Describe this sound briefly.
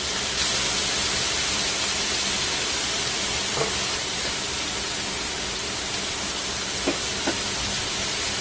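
Thin slices of raw pork frying in oil in a stainless steel pan: a steady sizzling hiss that eases off slowly.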